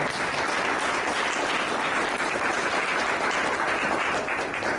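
Audience applauding at the end of a talk: a dense, steady clapping of many hands that tapers off near the end.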